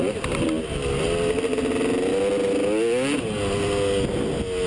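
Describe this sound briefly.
Two-stroke Honda dirt bike engine under hard riding, revving up and dropping off again and again as the rider accelerates, shifts and backs off over the jumps, heard from the rider's helmet camera.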